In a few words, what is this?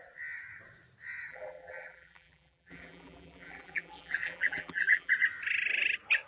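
bird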